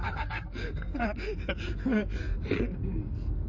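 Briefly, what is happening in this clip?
A man laughing hard.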